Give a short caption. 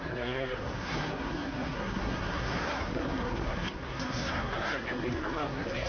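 A man talking inside a moving car, over the steady rumble of road and engine noise in the cabin.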